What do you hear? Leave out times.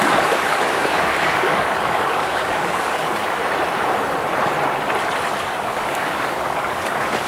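Small waves of the Baltic Sea washing gently onto a sandy, stony shore.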